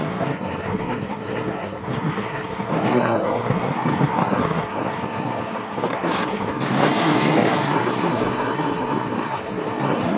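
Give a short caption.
Wind rushing over the microphone of a camera carried on a moving road bicycle, mixed with the tyre rolling on asphalt.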